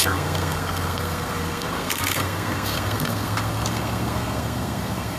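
Steady low hum of an idling vehicle engine, with sharp camera shutter clicks: one just after the start and a quick run of three a little over two seconds in.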